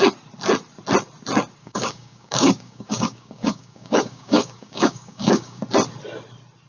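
Repeated short scratchy rubbing strokes, about two or three a second, as a diamond painting canvas is smoothed down by hand to press out air bubbles under its glued surface; a louder rustle of paper or plastic follows near the end.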